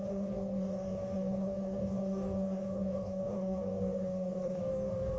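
Five-inch FPV quadcopter's XING 2208 2450KV brushless motors spinning T-Motor 5143 tri-blade props, a steady whine at cruising throttle, heard through the onboard action camera's microphone with a rumble of wind beneath it.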